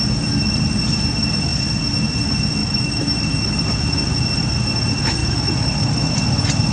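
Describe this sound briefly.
Cicadas keeping up a steady, high-pitched drone over a low rumble.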